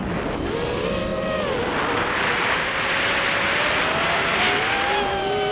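FPV quadcopter's electric motors whining, with wind rushing past the onboard camera as it dives. The whine's pitch wanders up and down with the throttle and climbs sharply right at the end as the quad pulls out of the dive.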